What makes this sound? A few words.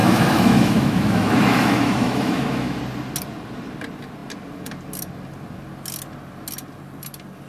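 ratchet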